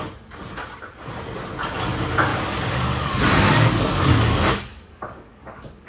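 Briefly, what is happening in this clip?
Hard plastic panels of a hunting blind scraping and knocking as they are worked together and bolted.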